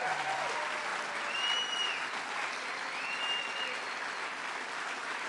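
Audience applauding steadily, with a long whistle from the crowd about one and a half seconds in and another about three seconds in.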